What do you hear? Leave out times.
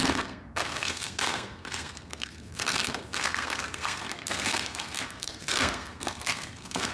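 Plastic snack bags and granola-bar wrappers crinkling in short, irregular bursts as they are handled and set into a woven basket, with brief pauses between.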